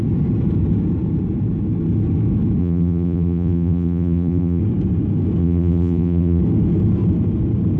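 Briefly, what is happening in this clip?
Jet airliner's engines at takeoff power, heard from inside the passenger cabin as a loud, steady roar through the liftoff and initial climb.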